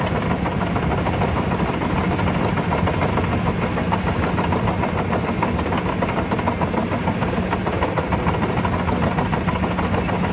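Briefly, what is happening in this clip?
Caterpillar D7E diesel-electric crawler dozer running steadily at work: an even, low engine hum with broad noise over it, unchanging throughout.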